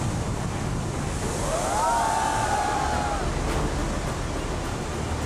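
Strong wind buffeting the microphone over the wash of sea surf. In the middle a drawn-out high-pitched sound rises, holds and falls away over about two seconds.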